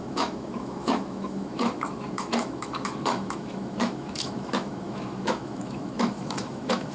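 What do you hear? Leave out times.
Close-up eating sounds: chewing, with many light, sharp clicks of chopsticks against a bowl throughout and a few louder bursts.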